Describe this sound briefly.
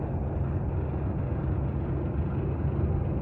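A steady, unbroken low drone of a running machine or motor, with a constant deep hum.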